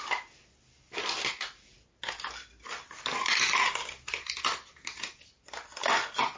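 Small plastic toy pieces clattering and rattling in a run of short bursts, loudest about three seconds in.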